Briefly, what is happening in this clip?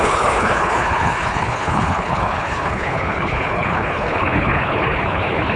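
Airbus A320's CFM56 jet engines running as it taxis onto the runway.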